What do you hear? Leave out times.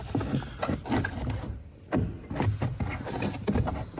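Plastic scuttle panel below the windscreen being handled and pressed into its channel and clips: an irregular run of knocks, clicks and scrapes of hard plastic trim.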